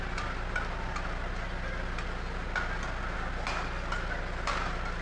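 Badminton rally: rackets striking the feathered shuttlecock back and forth, a row of faint, sharp ticks about every half second to second.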